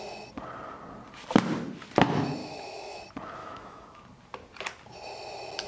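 Darth Vader-style respirator breathing: slow, hissing in-and-out breaths with a whistling edge, repeating about every two and a half seconds. Two loud, sharp thuds come about a second and a half and two seconds in.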